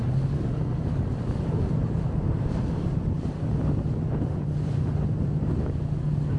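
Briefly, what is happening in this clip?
Motorboat engine running steadily, its pitch stepping up and down several times as the throttle changes. Wind buffets the microphone and water rushes past the hull.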